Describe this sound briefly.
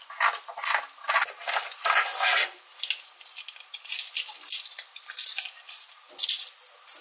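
Metal clicking and scraping of a Swiss Army Knife being handled, its tools snapped open and twisted into a soft pine block to bore a hole.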